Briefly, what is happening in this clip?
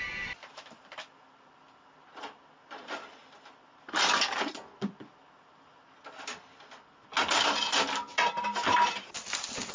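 A ferret burrowing and scrambling in a plastic bag, the plastic rustling and crinkling in quick irregular bursts.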